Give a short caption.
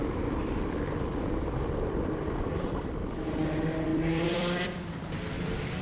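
Sport motorcycle engine running hard on a race track.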